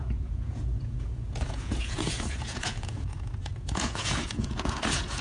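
Packaging being torn and peeled off a Blu-ray steelbook case: crinkling that starts after about a second and a half, with sharp snaps about two and a half and three and a half seconds in and again near the end.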